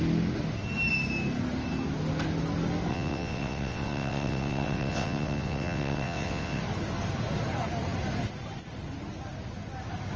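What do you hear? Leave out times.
Street traffic noise, with vehicles running and voices mixed in.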